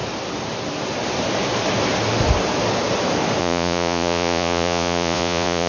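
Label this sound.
water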